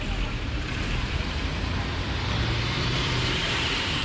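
An SUV passing close at low speed, its engine hum and tyre noise swelling towards the end, over steady street traffic noise.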